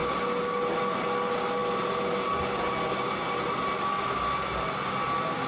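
Ecovacs robot vacuum cleaner running: a steady whir from its suction fan and motor, with a faint steady whine.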